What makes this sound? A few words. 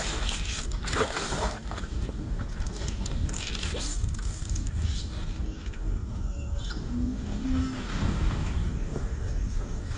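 water splashing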